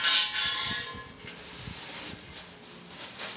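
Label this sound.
fire pit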